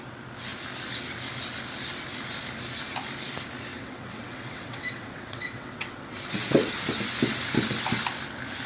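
Capers II hexapod robot walking quickly on carpet: its servos buzz and its feet brush and scrape the carpet. The sound gets louder partway through, with a run of quick taps as the feet come down.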